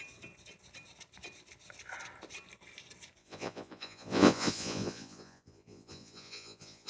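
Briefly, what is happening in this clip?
Metal-on-metal clinks and rattles of hand tools and parts being handled during suspension work.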